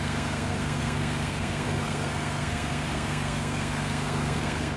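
High-pressure washer running: its pump motor hums steadily under the hiss of the water jet spraying a car. Pump and spray cut off together near the end.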